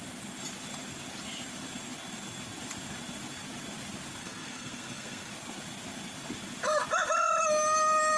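A rooster crows once near the end: one long call of about two seconds that wavers at the start and then holds. Before it there is only a faint, steady background hiss.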